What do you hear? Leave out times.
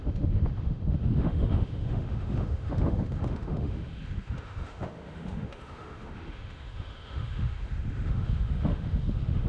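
Wind buffeting the microphone of a camera on a cyclocross bike riding over bumpy grass and dirt, with many short rattles and knocks from the bike throughout.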